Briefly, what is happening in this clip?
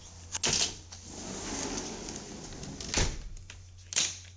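Irregular knocks, thuds and sharp clicks of footsteps and handling on wooden deck boards, over a steady low hum.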